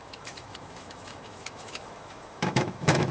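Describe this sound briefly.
Scattered light clicks and ticks.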